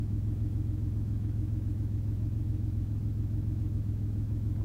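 A steady low hum under a faint hiss, unchanging until it drops away at the very end.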